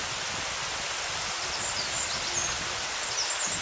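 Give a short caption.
Steady rush of sea water washing against breakwater rocks.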